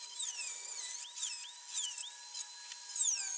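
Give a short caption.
Craftsman rotary tool with a carbide pine-tree burr grinding into a cast iron lathe tailstock, opening up a crack. Its high-pitched whine dips in pitch each time the burr bites into the iron and climbs back as it eases off, over and over, with short pauses between passes.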